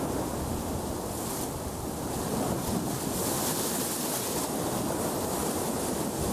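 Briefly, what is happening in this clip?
Choppy sea surf washing and breaking against a rocky shore.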